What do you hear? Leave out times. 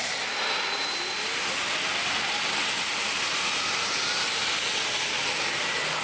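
Go-kart's jet engine running hard: a loud, steady rushing roar with a high whine on top.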